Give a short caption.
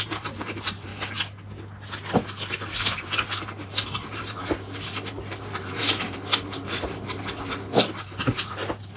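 Close-miked chewing and lip-smacking of roast chicken, with meat and skin being torn apart by hand; a dense run of short, wet clicks and crackles.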